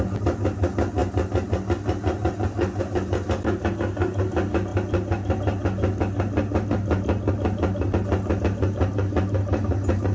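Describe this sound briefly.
Electric meat grinder running steadily, its motor humming under a fast, even rattle as it crushes sticks of chalk into powder.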